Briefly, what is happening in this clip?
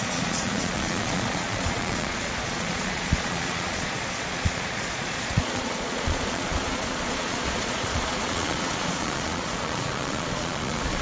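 O gauge model trains, among them a Lionel 2-4-0 steam locomotive, running on three-rail track: a steady whir and rumble of wheels and motors, with scattered clicks as the wheels cross rail joints.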